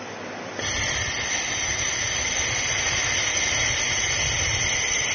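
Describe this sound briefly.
1000 W handheld fiber laser welding gun firing on a metal plate.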